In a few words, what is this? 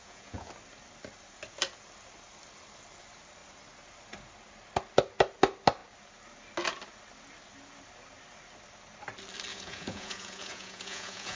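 frying pan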